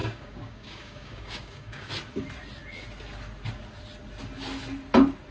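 A few footsteps and scattered knocks of tools and materials being handled, the loudest a sharp knock about five seconds in.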